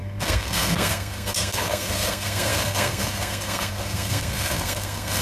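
A plastic bag crinkling and rustling as it is handled, with a couple of sharp knocks about a half and one and a half seconds in.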